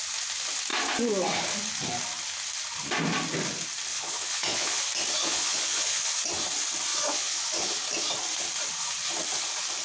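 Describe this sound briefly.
Sliced onion, ginger and chillies sizzling in mustard oil in a metal kadai, a steady hiss, while a flat metal spatula stirs and scrapes the pan, with a few sharp clacks of metal on metal.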